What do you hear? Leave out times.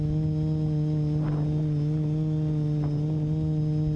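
Quadcopter's electric motors and propellers, heard from its onboard camera.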